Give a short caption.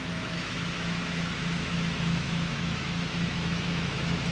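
Walker ride-on mower's engine running steadily, fading as the mower moves away.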